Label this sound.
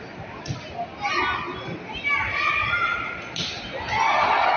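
crowd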